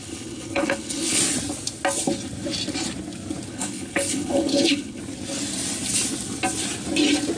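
Meat frying with a sizzle in a large metal pot while a ladle stirs it, scraping through the pieces. The ladle knocks sharply against the pot four times.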